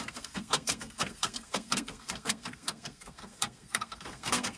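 Caravan jockey wheel being wound up by its crank handle: a quick, steady run of clicks and scrapes from the screw mechanism, about four a second.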